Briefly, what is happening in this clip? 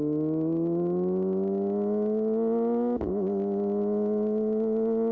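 Kawasaki ZX-25R's inline four-cylinder engine through a DX Generation Pro Race full-system exhaust, accelerating with its pitch climbing steadily.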